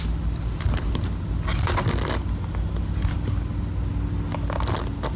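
Savannah monitor eating raw egg from a plastic bowl: scattered short wet smacks and clicks of its jaws and tongue in the egg, clustering about two seconds in and again around five seconds in.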